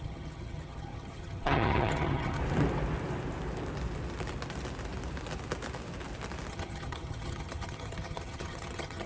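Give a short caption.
Ceremonial artillery gun salute.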